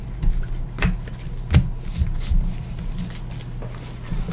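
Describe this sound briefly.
Baseball trading cards being handled and sorted by hand.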